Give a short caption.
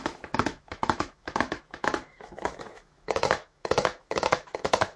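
Long fingernails scratching and tapping on a cardboard box held close to the microphone, in short, crisp strokes.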